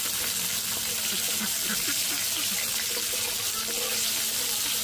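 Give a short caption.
Chopped tomatoes sizzling in hot oil in a kadai, a loud, steady hiss, as they are stirred with a metal spatula.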